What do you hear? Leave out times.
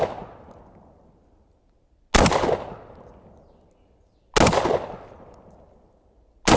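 Five shots from an Emperor Arms Mogul Ultra semi-automatic 12-gauge shotgun loaded with double-aught buckshot, fired from the hip.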